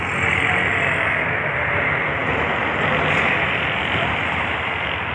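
Steady vehicle noise, a low rumble under a broad hiss, heard from inside a truck cab, with one small sharp click near the end.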